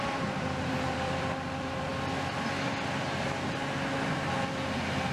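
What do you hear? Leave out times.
Hyundai tracked excavator working with a demolition crusher attachment: its engine and hydraulics run with a steady, slightly wavering whine over a low rumble that rises and falls.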